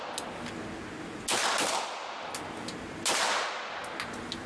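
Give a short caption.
Beretta M9 9mm pistol firing in an indoor range.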